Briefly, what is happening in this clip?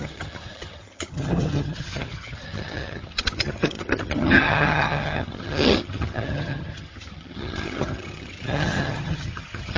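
Mountain bike rolling along a dirt forest singletrack: tyre noise on the dirt and the bike rattling over the trail, with irregular louder bumps throughout.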